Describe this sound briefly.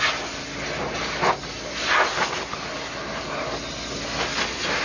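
Pressure washer spraying water onto a truck: a loud, steady hiss of spray with a steady low hum beneath it, the hiss swelling and dipping as the jet moves over the surfaces.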